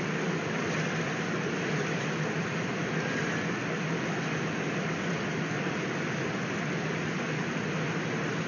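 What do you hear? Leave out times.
Steady rush of a fast-flowing river running over rocks and rapids, an even, unbroken roar of water.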